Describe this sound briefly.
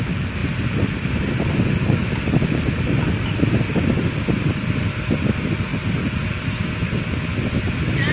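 Steady rushing noise of moving air, with a low fluttering rumble of air buffeting the microphone.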